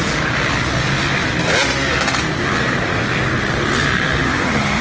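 Motocross dirt bike engines running hard as riders climb a hill, with one rev rising sharply about two seconds in.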